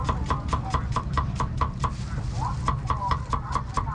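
Cleaver slicing a cucumber on a thick round wooden chopping block: rapid, even knocks of the blade on the wood, about five a second.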